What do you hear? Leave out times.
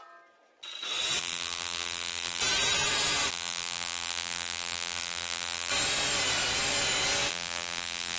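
Homemade gasoline-engine band sawmill running steadily as its blade cuts through a hickory log: a constant engine hum under a high saw hiss.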